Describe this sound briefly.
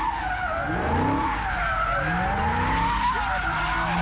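Dodge Charger doing donuts: tires squealing in a steady high screech while the engine revs rise and fall over and over.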